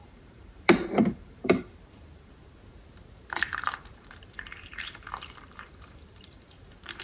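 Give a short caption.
Mostly quiet, broken by short knocks and clatters of things being handled.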